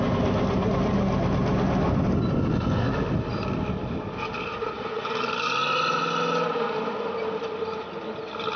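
Trial truck engine running loud under load while climbing a steep slope; after a cut about four and a half seconds in, a second trial truck's engine revs up and eases off as it crawls over mud.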